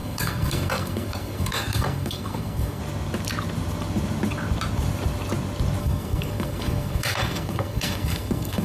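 A metal spoon clicking against a plate and tray, and close-up chewing of soft food. The clicks come scattered, the loudest about three-quarters of the way through.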